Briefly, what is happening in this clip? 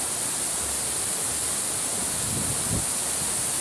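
Waterfall and the rocky stream below it rushing, a steady, unbroken noise of falling and tumbling water.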